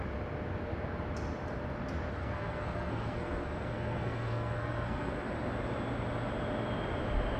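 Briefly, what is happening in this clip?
Distant Boeing 747-8 freighter's GEnx turbofans running on the runway after landing: a steady rumble.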